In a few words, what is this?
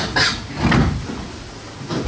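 footsteps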